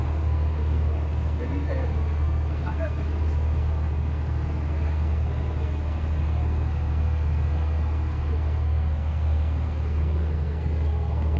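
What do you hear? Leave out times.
Boat engine running steadily, a loud low drone that holds an even level throughout, with faint voices underneath.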